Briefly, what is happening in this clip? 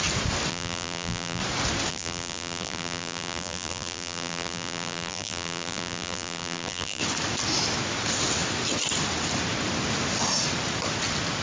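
Side twigs being cut off a thin fallen branch with a small hand tool: a handful of short, sharp snips.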